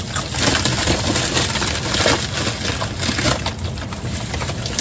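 Raw carrot being nibbled and chewed in quick small crunches, with scattered clicks and a light rustle of packaging.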